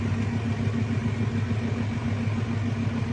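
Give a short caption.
Diesel engine of a pick-and-carry mobile crane running steadily at a constant speed.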